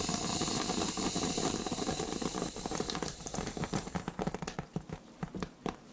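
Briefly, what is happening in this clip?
Handheld shampoo-bowl sprayer running water onto wet hair and scalp.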